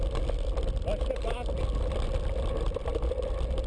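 Steady wind rumble on a helmet-camera microphone and mountain-bike riding noise on a dirt track, with a constant hum under it. A few short voice-like calls come about a second in.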